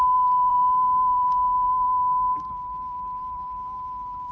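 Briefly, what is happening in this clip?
Television test-card tone.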